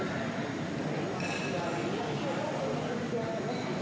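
Indistinct background chatter of many people in a large hall, steady throughout.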